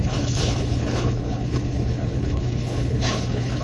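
Steady low hum of a fast-food dining room, with three brief rustles of paper as a breakfast sandwich is handled and eaten over its wrapper.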